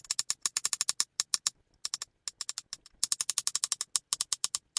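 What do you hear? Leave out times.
Chef's knife chopping carrots on an acacia end-grain wooden cutting board.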